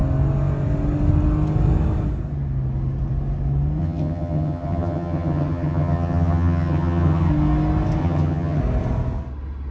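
BMW E46 inline-six engine pulling at wide open throttle, heard from inside the cabin: its pitch climbs, drops once about two seconds in, then climbs again. This is a full-throttle road test of the MAF airflow with a new air filter fitted. Near the end the engine eases off and gives way to a steady low hum.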